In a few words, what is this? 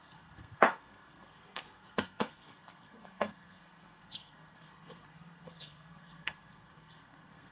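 fan parts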